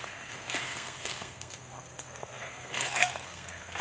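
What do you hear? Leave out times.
Parang (machete) swishing and chopping through undergrowth.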